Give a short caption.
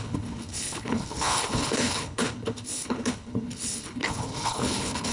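Sewer camera push-rod cable being pulled back out of the line: irregular rubbing, scraping and clicking.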